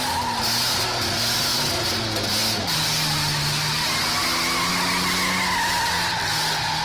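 Several demolition derby cars' engines revving up and down under load, with tyres spinning and squealing on the track. Loud and steady throughout.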